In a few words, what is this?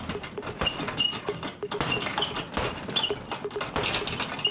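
heavy bag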